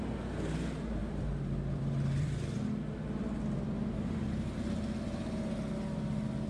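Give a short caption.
Engine of a ZIL-135 eight-wheeled Soviet military truck running under load off-road, its pitch rising and falling with the throttle.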